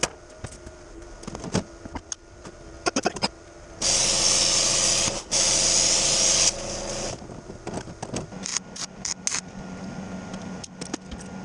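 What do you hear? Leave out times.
Sheet metal panels being handled, with repeated clanks, taps and rattles.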